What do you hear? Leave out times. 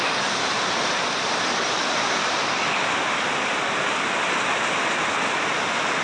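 Muddy floodwater of a river in spate rushing and churning past, a steady rush of water.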